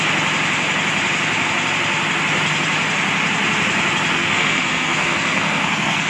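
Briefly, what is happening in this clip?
Diesel engine driving a well-drilling rig, running steadily at an even speed with a fast, regular firing beat.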